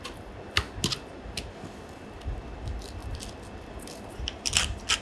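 Raw chicken thighs handled and turned on a plastic cutting board, with a couple of sharp clicks about a second in. Near the end comes a quick run of sharp clicks as white pepper is shaken over the chicken from a small metal shaker.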